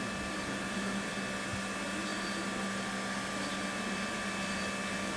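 Rebuilt 'Merchant Navy' class steam locomotive standing at rest, giving off a steady hiss with a constant hum underneath.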